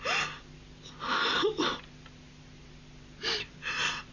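A woman sobbing: four gasping, whimpering sobs, the longest and loudest about one and a half seconds in.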